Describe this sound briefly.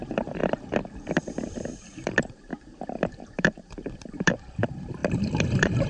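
Scuba breathing heard underwater.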